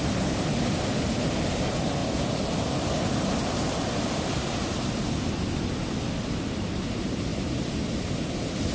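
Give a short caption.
Ocean surf.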